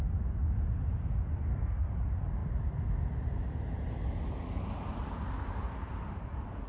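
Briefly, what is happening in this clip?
Road traffic: a steady low rumble of vehicles with the rush of several passing by in swells.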